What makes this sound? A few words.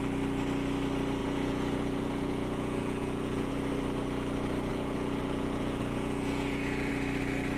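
sawmill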